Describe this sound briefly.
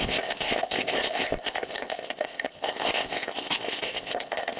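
Dense, irregular rattling and knocking of an action camera strapped to a running dog, the mount jostling with every stride.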